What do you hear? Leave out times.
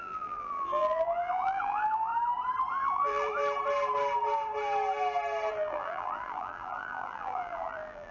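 Emergency sirens from a police car and fire engine.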